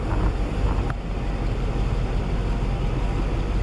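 Cadillac car engine idling, a steady low running noise, with a short click about a second in.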